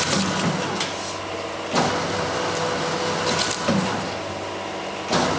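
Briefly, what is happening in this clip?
Cretel 460 fish skinning machine running with a steady motor hum.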